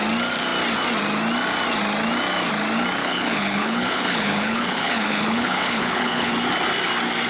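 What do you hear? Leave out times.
Heavy industrial wood shredders chewing logs: an engine running under load while the rotor crushes and splinters the wood.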